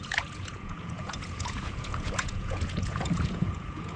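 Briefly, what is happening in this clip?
Water lapping and trickling against a small fishing boat's hull, with scattered small clicks and knocks, under a faint steady high-pitched hum.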